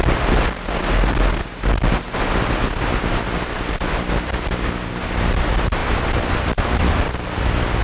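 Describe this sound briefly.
Loud, steady rushing noise with a low hum under it on the micro quadcopter's analog FPV video-link audio.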